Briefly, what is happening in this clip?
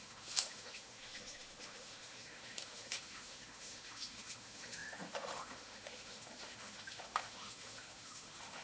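Water trickling in an aquarium.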